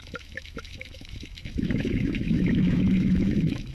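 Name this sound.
scuba regulator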